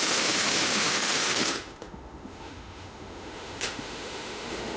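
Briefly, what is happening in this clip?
Ground fountain firework spraying sparks with a steady hiss.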